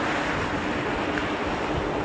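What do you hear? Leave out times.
Surf washing in among shoreline rocks, a steady rushing noise, with wind on the microphone and a faint steady hum underneath.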